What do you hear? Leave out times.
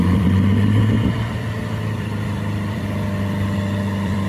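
Modified off-road 4x4's engine running loud and steady under load as it crawls up a steep slope, its pitch stepping up and down a few times as the revs change.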